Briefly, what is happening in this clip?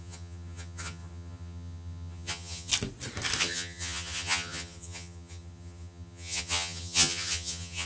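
Small clear plastic zip bags of diamond-painting drills crinkling as they are handled and set down, in short irregular bursts.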